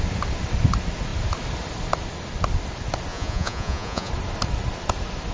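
Pounding spices and shallot in a half coconut shell with a knife's wooden handle used as a pestle: steady sharp knocks, about two a second.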